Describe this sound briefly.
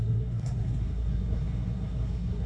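Ryobi ONE+ PBLID02B impact driver driving long construction screws into a wooden post.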